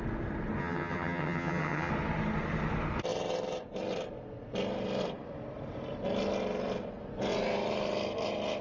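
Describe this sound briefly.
Camaro ZL1's V8 engine heard from inside the cabin at highway speed over road noise, its note rising and falling with the throttle. The sound changes abruptly several times where the footage is cut.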